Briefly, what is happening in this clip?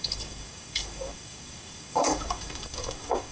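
Side cutters working on an electrical cable: a string of short, sharp clicks and snips.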